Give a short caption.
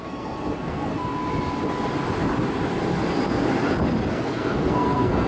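KRL Commuterline electric multiple-unit train passing close alongside the platform: a loud, steady rumble of wheels on the rails, with a thin, steady high whine over it.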